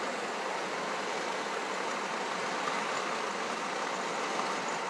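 Steady road noise heard from inside the cabin of a moving car or pickup: tyres on asphalt and the running engine, an even hiss with no change in pace.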